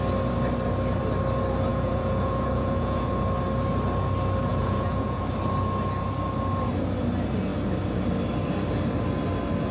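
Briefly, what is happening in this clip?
Inside a LiAZ-5292.67 natural-gas city bus at cruising speed.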